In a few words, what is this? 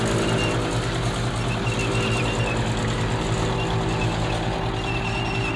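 tank engine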